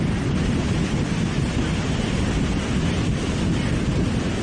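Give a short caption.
Strong wind noise on the microphone over steady surf breaking on the shore.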